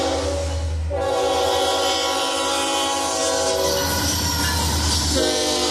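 Union Pacific freight locomotive's multi-tone air horn blowing a chord at a grade crossing, broken briefly about a second in and again about four seconds in as the locomotive passes, over the low rumble of its diesel engine.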